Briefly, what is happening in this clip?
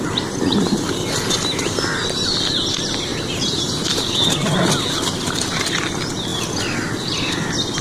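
Many small birds chirping and calling continuously, over a steady low background rumble.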